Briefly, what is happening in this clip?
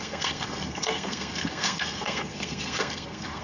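Close-up eating sounds: people chewing and biting into egg rolls.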